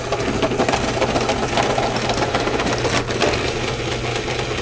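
HO-scale Thomas the Tank Engine model locomotive and boxcar running along model railway track: a faint, steady small-motor whirr and wheel rattle, with one sharper click about three and a half seconds in.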